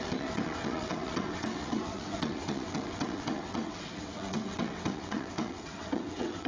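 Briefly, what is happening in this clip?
Power hammer pounding a glowing bar of 50 mm solid-section iron between its flat dies: a rapid, even run of heavy blows drawing the bar down.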